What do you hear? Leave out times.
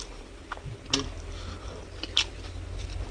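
Close-up eating sounds of a mouthful of rice and fish curry being chewed.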